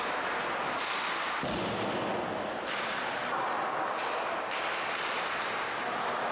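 Ice hockey rink noise during play: a steady wash of sound broken by several sharp cracks and thuds of sticks, puck and boards.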